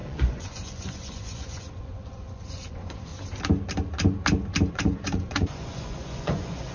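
Rhythmic scraping of a utensil working okonomiyaki batter through a stainless-steel mesh strainer. It makes about four strokes a second for some two seconds near the middle.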